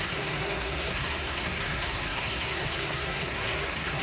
Fontaine Hotel de ville Paris
circulation
son mécanique
18 May 2010, 14:30